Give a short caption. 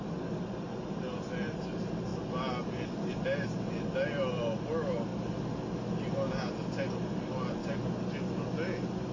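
Steady road and engine noise of a vehicle driving at highway speed, heard from inside the cab, with faint voice-like sounds over it.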